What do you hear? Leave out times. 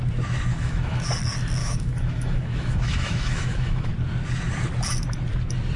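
Spinning reel working under load while a hooked fish is fought: short bursts of drag and reel noise come several times. A steady low rumble lies underneath.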